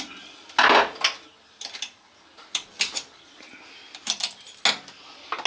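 Metal motorcycle rear-shock parts and tools clinking and knocking as they are handled on a workbench: scattered sharp metallic clicks, the loudest about half a second in and a quick cluster near the end.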